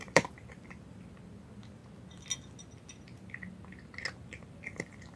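Domestic cat crunching dry kibble from a bowl: faint, irregular crunches and clicks, the loudest about half a second in.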